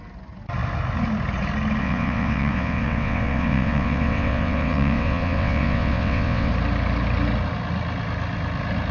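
Farm tractor's diesel engine running steadily while pulling a plough across the field, coming in suddenly about half a second in.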